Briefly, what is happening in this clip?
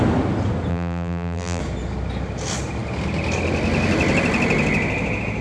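Two heavy trucks driving past close by, one after the other.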